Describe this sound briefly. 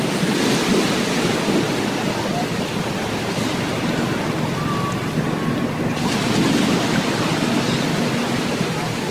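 Small waves washing on the shore, a steady even hiss.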